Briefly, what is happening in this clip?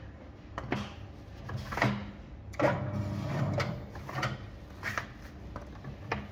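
An electric core cutter at work. Its motor hums in short runs as cardboard label cores spin on the mandrel and are cut into rings. Repeated sharp knocks and clatter come from cores being slid on and off the mandrel and the cutting arm being worked.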